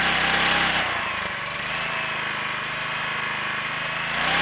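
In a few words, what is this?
generator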